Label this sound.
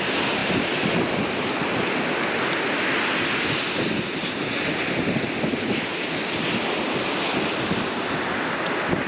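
ocean surf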